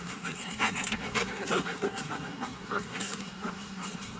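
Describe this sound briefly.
A dog panting close by, with a scatter of light clicks and rustles.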